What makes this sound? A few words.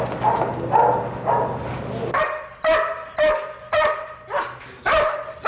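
dog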